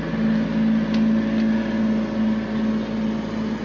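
Small engine of a Japanese kei mini truck idling fast while still cold, a steady hum with the air-conditioning blower running in the cab. A couple of faint clicks about a second in.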